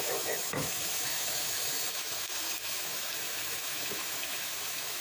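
Thick curry masala sizzling steadily in oil in a frying pan, a constant hiss, with a single knock of the wooden spoon against the pan about a second in.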